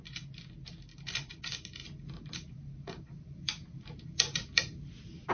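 Irregular light clicks and taps of wooden table-loom parts being handled and taken off the beater, with a few sharper knocks near the end.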